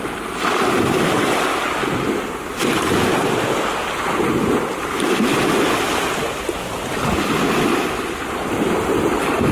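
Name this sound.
sea waves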